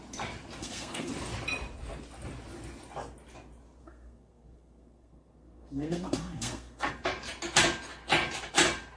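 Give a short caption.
Wordless voice sounds, murmurs of effort, come in two stretches.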